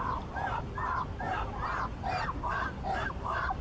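Domestic waterfowl calling over and over, harsh honking calls coming about two to three a second in a steady run.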